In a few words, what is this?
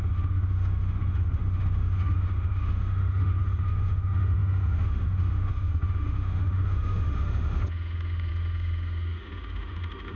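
tractor engine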